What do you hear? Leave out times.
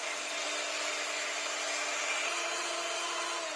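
Electric hand mixer running steadily.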